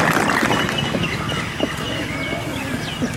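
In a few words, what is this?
applause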